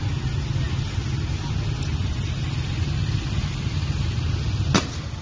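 Many small motorcycle engines running together as a large procession of motorbikes rides along, a steady low drone, with two sharp clicks a little over half a second apart near the end.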